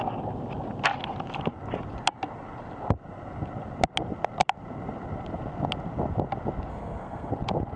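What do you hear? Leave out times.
Strong wind buffeting the camera microphone, a steady rushing noise, with irregular sharp clicks and pops scattered through it.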